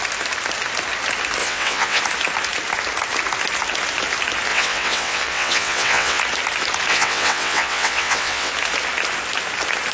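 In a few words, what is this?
audience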